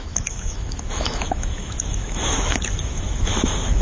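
Muffled water sloshing and lapping around a swimming dog, picked up by a camera on its back at the waterline, with a single sharper knock about three and a half seconds in.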